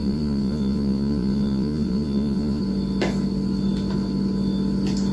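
Low steady hum with a single faint tap about three seconds in.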